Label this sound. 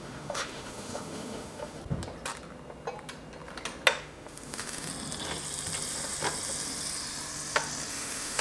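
citrus juicer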